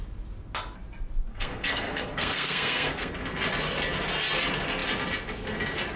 monheim, klappertorstr, fischräucherei - monheim, klappertorstr, fischräucherei, ofen
öffnen, einhängen der roste und verschliessen des räucherofens
soundmap nrw - social ambiences - sound in public spaces - in & outdoor nearfield recordings
klappertorstr, fischräucherei weber